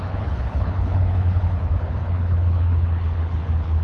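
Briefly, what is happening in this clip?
A motor vehicle's engine running nearby.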